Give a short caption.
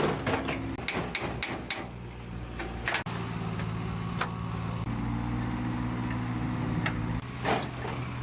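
Irregular metal clanks, knocks and scrapes as a fire-rusted steel car door is wrenched and pried off a burnt-out car body shell.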